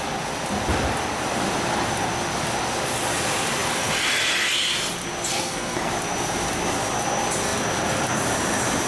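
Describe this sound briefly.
Steady machinery noise of a rotary milking parlour: the turning platform and the milking equipment running, with a thin steady whine.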